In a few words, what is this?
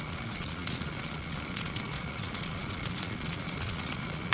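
campfire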